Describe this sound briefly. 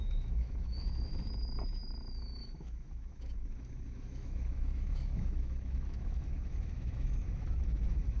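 Steady low rumble of a car's engine and tyres on a forest road, heard from inside the moving car.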